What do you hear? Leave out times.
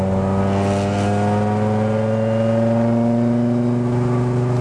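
Performance car engine under a long steady pull.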